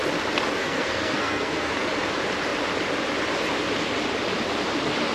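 Steady rush of flowing creek water, with a few light clicks near the end.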